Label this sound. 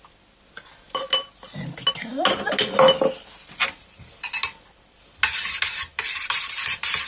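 spoon stirring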